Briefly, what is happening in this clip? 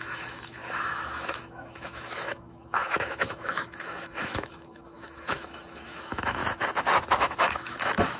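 A dull old bayonet blade scraping and slicing through packing tape and cardboard on a shipping box, in irregular scratchy strokes with small clicks and tearing.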